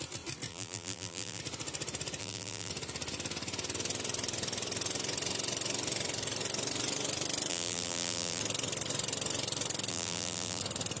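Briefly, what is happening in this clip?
Engine of a small wooden river longboat running under way, a fast even putter, with water rushing past the hull.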